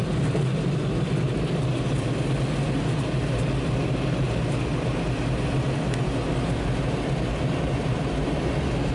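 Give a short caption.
Drying blowers of a PDQ Laserwash 4000 touchless car wash running steadily, a constant low rush of air heard from inside the car's cabin.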